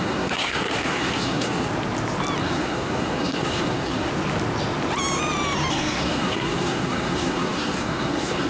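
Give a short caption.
Kitten mewing.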